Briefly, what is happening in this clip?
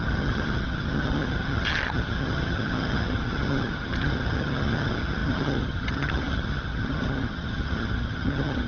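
Yamaha VX110 jet ski's four-stroke engine running at a steady cruising pitch with small rises and dips, over rushing water and spray.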